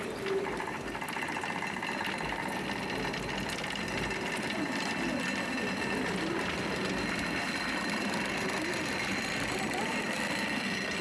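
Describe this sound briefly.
Water-balanced cliff railway car running along its steep rails: a steady rolling rumble of wheels and cable gear that grows gradually louder.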